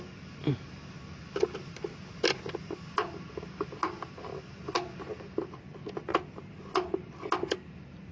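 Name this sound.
water heater cover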